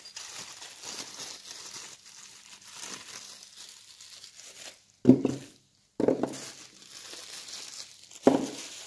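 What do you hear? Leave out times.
Clear plastic bag crinkling steadily as it is unwrapped from a small plastic dust-port adapter.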